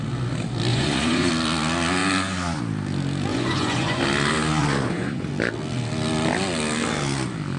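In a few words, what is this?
motorcycle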